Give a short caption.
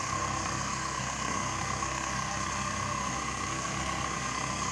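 Case 580 Super L backhoe loader's diesel engine idling steadily.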